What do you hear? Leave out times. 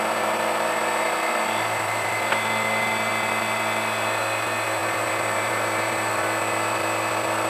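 Milling machine running with a small end mill cutting 6 mm aluminium plate: a steady motor hum under an even machining noise.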